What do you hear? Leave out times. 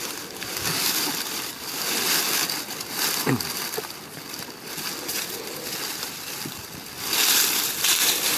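Hands scraping and patting loose soil.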